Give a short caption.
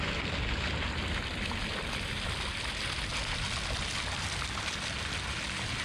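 Small fountain jets splashing into a shallow pool.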